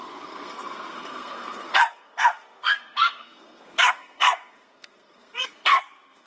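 Eight short, sharp barks, mostly in pairs, starting about two seconds in. They follow a steady rushing background noise that cuts off just as the barking begins.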